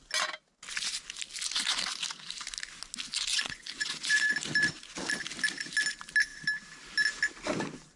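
A goat bleating, amid a run of close crunching, rustling and crackling.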